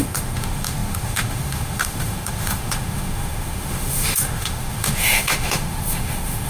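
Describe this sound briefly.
Rubbery homemade slime being squeezed and worked by hand, giving scattered small clicks and pops.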